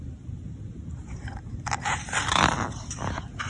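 A page of a paper picture book being turned by hand: a short rustle of paper with a few crisp clicks, starting about two seconds in.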